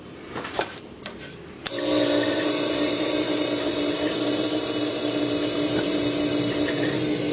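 Fog-machine smoke tester switched on about one and a half seconds in, running with a steady buzzing hum and hiss as it pushes smoke into the truck's EVAP lines for a leak test.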